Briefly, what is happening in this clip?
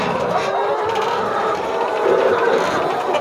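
A large flock of brown layer hens clucking and chattering in a poultry house, a steady overlapping chorus of many birds.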